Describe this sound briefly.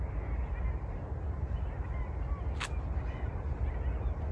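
Lakeside night ambience: a steady low rumble under a few faint, short bird calls.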